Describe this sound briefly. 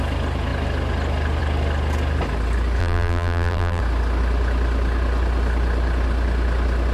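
Vehicle engine running at idle, a steady low drone.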